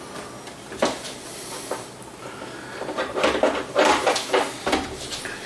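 Plastic parts of a SMEG ECF01 coffee maker knocking and clicking as the top section is pressed and worked onto the housing, its small hooks being pushed toward their slots. One click about a second in, then a quick run of knocks and clicks around the middle of the clip.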